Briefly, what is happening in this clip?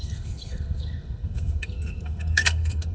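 Drum-brake springs and shoes of a 1995 Ford F-150 clinking and jangling as they are worked into place by hand.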